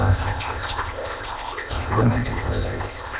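Water trickling along the floor of a narrow rock tunnel, over a steady low rumble.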